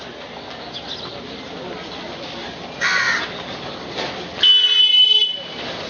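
A crow caws once, harshly, about two and a half seconds in, over a low street hubbub. Near the end a louder, shrill, steady tone sounds for about a second.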